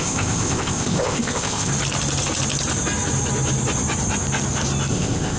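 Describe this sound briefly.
A dog panting.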